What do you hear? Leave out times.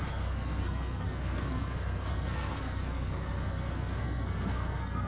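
A boat under way: a steady low motor rumble under the hiss of water rushing past the hull, with wind on the microphone.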